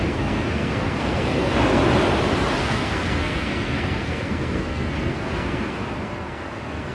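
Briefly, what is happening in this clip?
Ocean surf.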